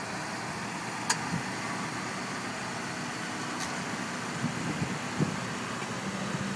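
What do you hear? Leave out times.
Steady outdoor background hum of vehicles and traffic.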